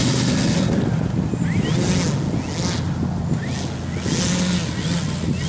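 Wind gusting across the microphone in uneven bursts of hiss over a low steady hum, with a few short rising chirps in the middle.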